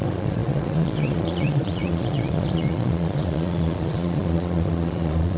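Steady low machine hum with a constant drone and a background rush, over which a bird gives a run of quick, high, downward-sweeping chirps from about a half to two and a half seconds in.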